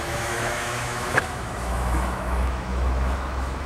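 A car engine running close by, its low rumble swelling about two seconds in, with a single sharp click about one and a half seconds in.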